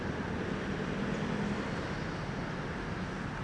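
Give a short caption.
Steady outdoor background noise, a low rumble with hiss.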